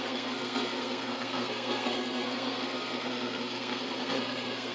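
South Bend 9-inch Workshop lathe running with an end mill turning in its chuck, the spindle spinning freely before the cut starts: a steady motor and drive hum with an even tone.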